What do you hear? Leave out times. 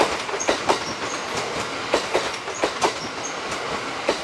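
JR East E001 series TRAIN SUITE Shiki-shima passing, its wheels clicking over rail joints in a steady clickety-clack under the running noise.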